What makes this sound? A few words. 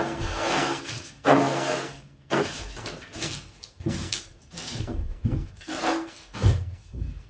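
broom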